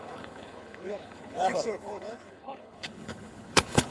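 Cricket-ground ambience of a match broadcast: faint, indistinct voices, then a few sharp knocks near the end, the last one the loudest.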